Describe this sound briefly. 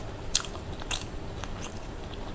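Close-miked chewing and biting of a cooked sushi roll, with irregular crunchy clicks and wet mouth sounds.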